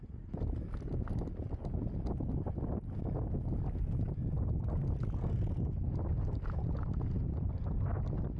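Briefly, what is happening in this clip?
Wind buffeting the microphone of a camera on a moving mountain bike, with many quick rattles and knocks from the bike jolting over rough trail.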